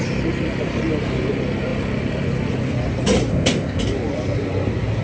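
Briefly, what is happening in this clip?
Outdoor market ambience: indistinct chatter of people around the stalls over a steady traffic rumble.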